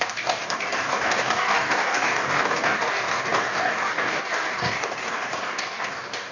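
Audience applauding. The clapping begins suddenly and dies away near the end.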